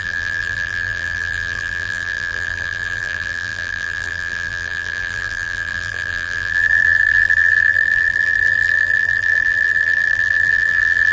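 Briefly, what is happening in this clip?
Frogs trilling: one continuous high trill from several overlapping callers.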